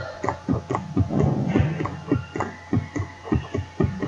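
Light, irregular clicks and taps of a computer keyboard and mouse, about three or four a second.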